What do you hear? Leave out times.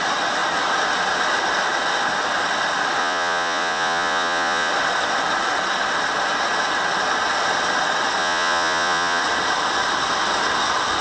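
JetCat model jet turbine on a Boomerang Elan RC jet running steadily at low ground power, heard close up from a camera on the airframe: a constant high turbine whine over a rushing noise.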